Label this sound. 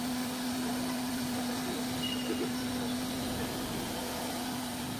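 CNC router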